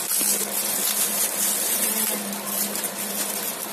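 Clear plastic wrapping crinkling and rustling as packs of plastic domino pieces are pulled open by hand, over a steady low hum.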